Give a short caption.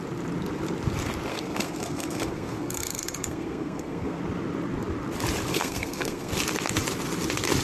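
A plastic courier mailer bag being pulled and torn open by hand, with irregular crinkling, rustling and crackling snaps.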